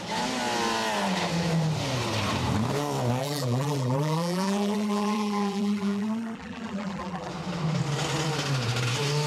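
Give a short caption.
Rally car engines at high revs on a tarmac stage.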